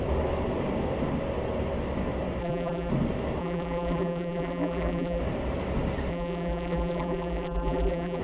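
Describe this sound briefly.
CAF Urbos 3 tram running between stops, heard from inside the car: a continuous rumble and hum of wheels on rail, with a few steady tones in it and faint small clicks.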